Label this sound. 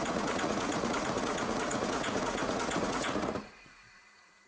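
diesel engine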